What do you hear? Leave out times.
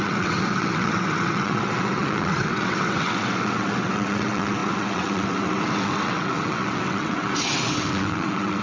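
Steady, loud industrial machinery drone with several constant hum tones, broken by three brief hisses.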